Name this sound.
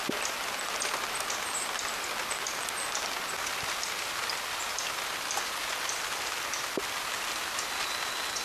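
rain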